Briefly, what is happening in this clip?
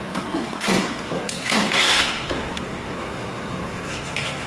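Cordless driver running in bursts as it drives a screw into a plywood board.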